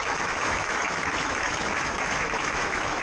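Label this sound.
applause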